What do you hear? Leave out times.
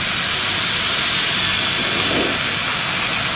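Chalk drawing lines on a chalkboard: soft scraping strokes over a steady hiss.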